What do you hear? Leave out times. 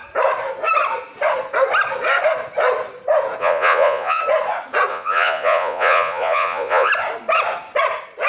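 Several dogs barking and yelping without pause.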